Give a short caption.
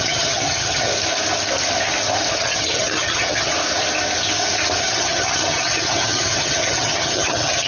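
Onion and spice masala sizzling steadily in hot oil in an aluminium pot while it is stirred with a wooden spatula and ground spice is added.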